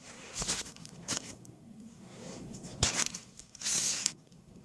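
Plastic drink bottle handled close to the microphone: crinkling plastic, a few sharp knocks and rasping bursts as its cap is worked at.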